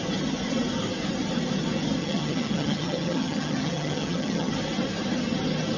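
Pet grooming dryer blowing steadily: a constant rush of air with a low hum.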